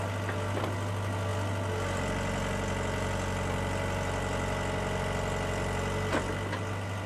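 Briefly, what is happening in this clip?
Farm tractor engine idling steadily, with a few light knocks now and then.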